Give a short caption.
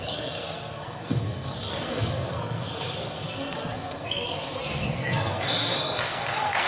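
Basketball game in a large echoing gym: a ball bouncing on the hardwood court, shoes squeaking, and players' and spectators' voices.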